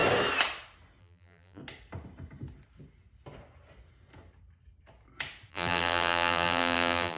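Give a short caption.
Cordless drill driving a spot weld cutter into the sheet-metal body of a 2015 Dodge Charger, drilling out spot welds.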